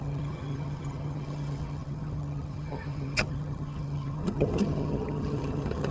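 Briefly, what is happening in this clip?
Electric bow-mount trolling motor running with a steady low hum.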